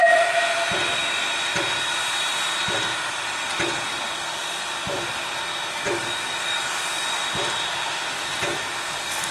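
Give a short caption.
Two double-headed ČSD class 475.1 steam locomotives starting a train away.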